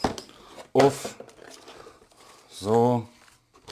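Cardboard router packaging being opened and handled, with clicks and light rustling, under two short wordless vocal sounds from a man, the second a drawn-out hum about three seconds in.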